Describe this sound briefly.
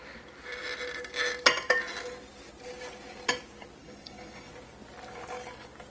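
Spatula scraping melted chocolate out of a pot into a glass bowl.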